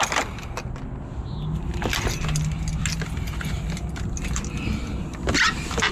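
Keys jangling and a run of small clicks and knocks as someone settles into a car's driver seat, over a faint low hum in the middle, with a louder pair of knocks near the end.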